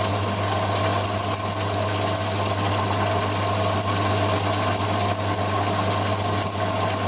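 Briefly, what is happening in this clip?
Myford ML7 lathe running at about 500 rpm with a 50 mm boring head cutting a 20 thou pass through a bore in a steel block: a steady motor and spindle hum with a few held tones.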